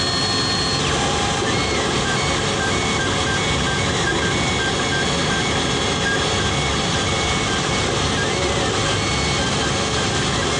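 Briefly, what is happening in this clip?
Alfawise U30 3D printer printing: its stepper motors give runs of short, high whining tones as the print head and bed move, over a steady fan hiss.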